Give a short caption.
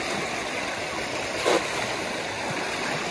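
River water rushing steadily past a rocky bank.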